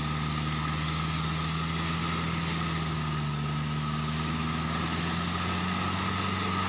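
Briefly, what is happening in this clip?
Heavy diesel engines of a mud-stuck light truck and a JCB tracked excavator running under load.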